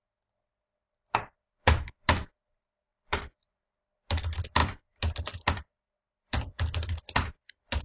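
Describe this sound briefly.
Computer keyboard typing in short bursts of keystrokes.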